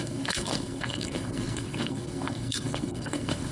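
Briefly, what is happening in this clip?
Close-miked chewing of crunchy battered fried food (Korean twigim), a run of sharp crackling crunches.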